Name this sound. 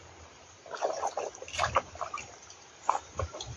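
water splashing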